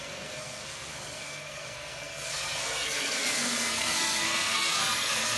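Rotary biscuit-moulding machine running: a steady mechanical hum with a constant tone, joined about two and a half seconds in by a louder hissing rush.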